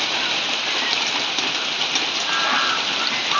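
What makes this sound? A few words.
rain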